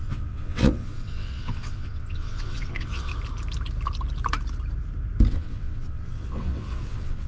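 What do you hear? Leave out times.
Brake fluid gurgling down through a funnel into a truck's master cylinder while the brakes are pumped and bled, over a steady low hum.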